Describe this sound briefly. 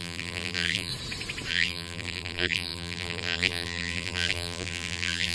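A cicada singing.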